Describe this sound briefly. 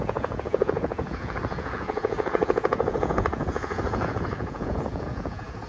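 A helicopter flying overhead.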